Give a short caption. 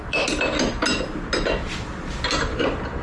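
Metal clinking and knocking, many sharp irregular strikes with a short ring, as the rod holder's metal crossbar and upright are handled and swung on their joint.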